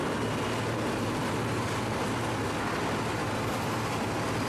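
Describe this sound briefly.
Heavy HOWO dump truck's diesel engine running as the loaded truck creeps forward and manoeuvres, with faint high squeals now and then.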